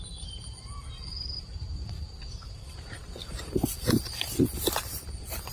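A macaque clambering down a tree trunk: a quick, irregular run of scrapes and knocks of hands and feet on bark, starting a bit over halfway through, over faint insect hum.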